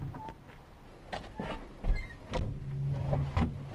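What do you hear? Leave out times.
Handling and movement noise inside a bulldozer cab: scattered knocks, rustles and short creaks as someone moves about with the camera.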